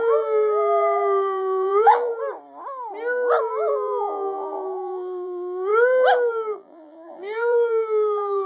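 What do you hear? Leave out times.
Small shaggy terrier-type dog howling, a long run of drawn-out howls.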